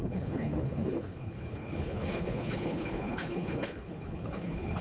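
Airliner noise at the cabin door: a steady rumble with a faint high whine, and four sharp clicks about three to four seconds in.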